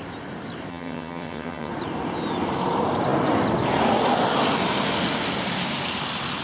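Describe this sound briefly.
Twin Pratt & Whitney Canada PW615F turbofans of a Cessna Citation Mustang jet running on the runway.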